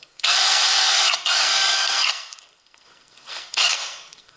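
Milwaukee M18 cordless drill drilling into the head of a solid rivet through a rivet drill guide, in two short runs that each spin up and wind down. A brief knock follows about a second before the end.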